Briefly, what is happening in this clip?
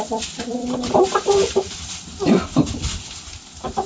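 Domestic hens clucking in short calls, with sharp taps scattered among them.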